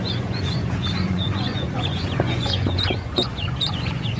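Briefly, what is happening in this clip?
A group of ducklings peeping constantly in high, short calls.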